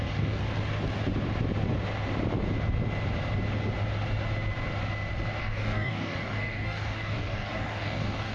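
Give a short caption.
Case IH 8120 combine running steadily while harvesting corn with an 8-row corn head: a constant low diesel drone with a thin, steady high whine on top.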